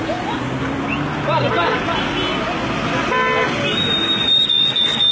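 A car horn toots briefly about three and a half seconds in over voices outdoors, followed by a high, steady tone for the last second and a half.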